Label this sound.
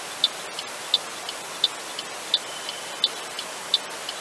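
ticking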